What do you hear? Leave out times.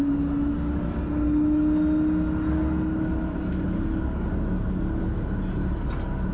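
Siemens Combino tram in motion.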